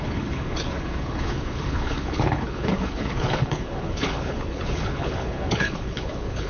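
Steady low rumble of street traffic with wind on the microphone, broken by a few scattered sharp clicks and knocks.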